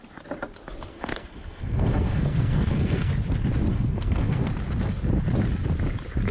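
Riding noise from a hardtail mountain bike on dirt singletrack: a steady low rumble of tyres and wind buffeting the camera microphone, which jumps louder about one and a half seconds in. Before that, scattered light clicks and rattles.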